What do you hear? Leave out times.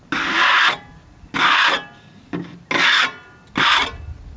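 A brush sweeping sawdust off the face of a freshly sawn black walnut slab.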